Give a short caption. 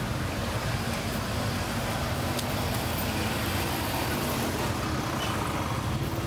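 Steady street traffic noise, a continuous low rumble and hiss of passing vehicles with no distinct events.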